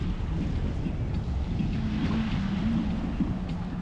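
Strong wind buffeting the microphone in a steady low rumble, over the wash of choppy high-tide sea water against a rocky seawall.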